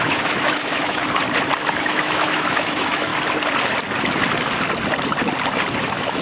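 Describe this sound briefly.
Water rushing and splashing along the hull of a small fiberglass dory under way.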